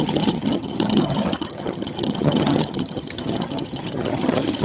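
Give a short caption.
Mountain bike rolling over a dirt road, heard from a camera mounted on the handlebars: a continuous rough rumble with frequent small knocks and rattles from the bike and mount.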